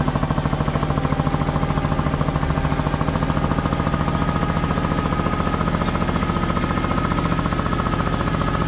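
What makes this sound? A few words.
tractor engine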